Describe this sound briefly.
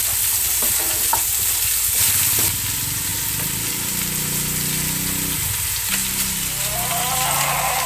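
Diced food sizzling in oil in a frying pan, with the clicks and scrapes of a wooden spatula against the pan as it is stirred.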